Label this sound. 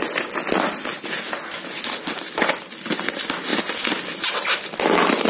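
bubble wrap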